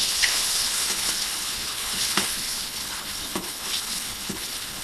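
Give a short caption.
Chive pancakes (buchujeon) sizzling in oil on a round griddle.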